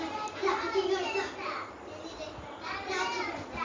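Young children's voices, talking and playing.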